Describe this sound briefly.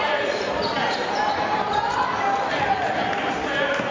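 Many voices shouting and talking over one another in a large indoor hall, with a basketball bouncing and short sharp knocks throughout.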